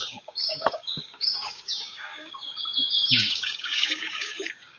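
A bird calling over and over in short, high notes about twice a second, with a quick climbing run of notes near the middle. About three and a half seconds in, water is poured from a coconut-shell ladle into a jar, a soft splashing for about a second.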